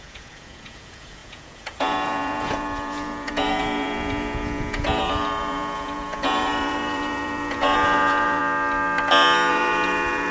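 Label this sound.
wall clock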